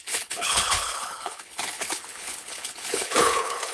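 Crumpled packing paper crinkling and rustling as it is pulled out of a box, with a man's sigh about three seconds in.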